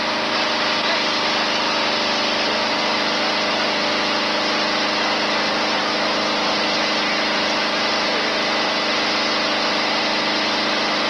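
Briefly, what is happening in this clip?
A fire engine's motor running steadily at the fire scene, a constant drone with an even hiss over it. The pitch and level hold unchanged, with no revving.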